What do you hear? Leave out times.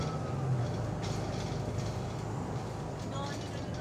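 Inside a bus on the move: the engine and drivetrain run with a whine that drifts up and down with speed.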